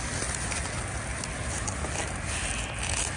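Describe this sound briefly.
A spade digging into field soil for a metal-detector target: scattered crunches and scrapes, with wind rumbling on the microphone.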